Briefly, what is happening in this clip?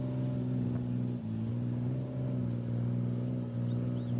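Bumboat's diesel engine running steadily under way.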